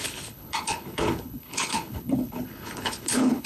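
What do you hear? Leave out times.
Scattered clicks and knocks from a screwdriver and gloved hands handling an HP EliteDesk 800 G1's steel chassis and plastic parts, with a few dull thuds, as the clipped-in power switch is worked at.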